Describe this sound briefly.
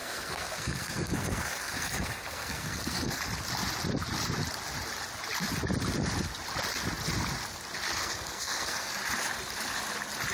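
Wind buffeting the phone's microphone in irregular gusts, over the wash of choppy water around the broken dock and pilings.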